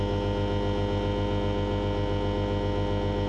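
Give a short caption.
The Alisport Silent-in motorglider's self-launch engine running steadily at constant power, heard from inside the cockpit as a loud, even drone with a fast regular pulse.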